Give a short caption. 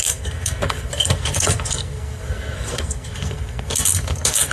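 A small metal wrench clinking and clicking against the propeller nut as it is cranked down onto a drone motor shaft.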